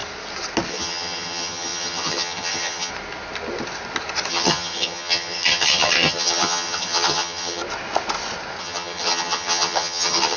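Card pieces of a die-cut paper box being handled and pressed together by hand: scattered taps and light crinkles of card, with a quick cluster of sharp clicks a little past the middle.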